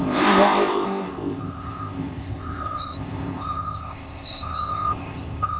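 Backup alarm on heavy equipment beeping about once a second over the low rumble of diesel engines, with a brief louder surge about half a second in.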